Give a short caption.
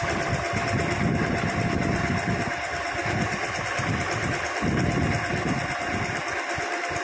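Singer Simple electric sewing machine running steadily, stitching free-motion embroidery on hooped cloth, with a constant motor whine under the needle's rapid clatter.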